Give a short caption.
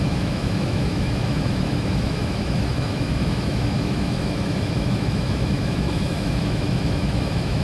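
Steady low rumble inside the cabin of an Airbus A380 as it taxis.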